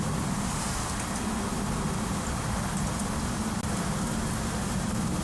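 Kettle heating up on its way to the boil: a steady hiss with a few faint crackles.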